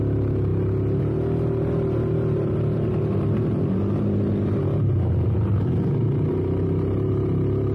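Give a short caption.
ATV engine running while being ridden, its pitch rising and falling with the throttle.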